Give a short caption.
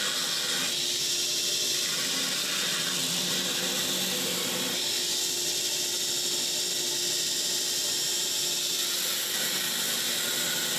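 Belt grinder running with a mild steel forging die pressed against its abrasive belt, grinding down fresh weld beads: a steady grinding hiss over the motor's constant hum.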